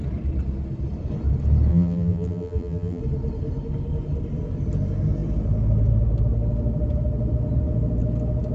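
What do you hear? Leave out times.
Car engine and road rumble heard from inside the cabin while driving in town traffic.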